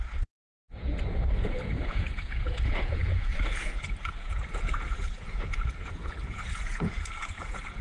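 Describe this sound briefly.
A plastic kayak being paddled through shallow, weedy water: paddle strokes and the hull swishing and scraping over weeds, with a low rumble of water and wind underneath.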